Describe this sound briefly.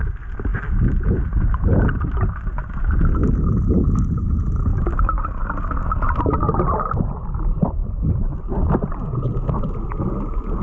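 Underwater noise picked up by an action camera in its waterproof housing.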